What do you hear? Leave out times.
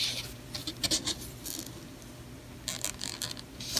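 A calligraphy pen nib scratching on paper in short, separate strokes as vowel marks are added to Arabic lettering. The strokes are faint, with a steady low hum underneath.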